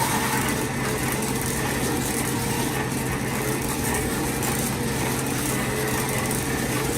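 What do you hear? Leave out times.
Electric motors of an R2-D2 replica droid's dome mechanism running steadily, with a constant hum, while the periscope and panels extend and the dome turns. A regular clicking runs through it, caused by the dome drive wheel being out of balance.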